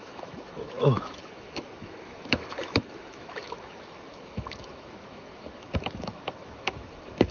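Steady low rush of a shallow creek, with scattered light clicks and knocks, the sharpest near the end.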